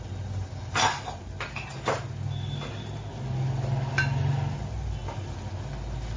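A few metal clinks and knocks of kitchen utensils against a steel cooking pot, the loudest about a second in, over a low steady hum.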